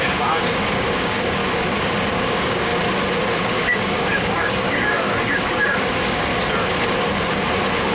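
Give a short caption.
Steady cockpit hum of an Airbus A300-600 running on its APU, with air-conditioning airflow, before either engine is started. Faint voices come and go over the hum.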